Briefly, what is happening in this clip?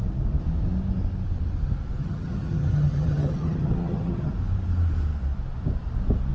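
Street traffic: car engines running and passing close by, with a low steady hum that shifts in pitch, over a low rumble of wind on the microphone.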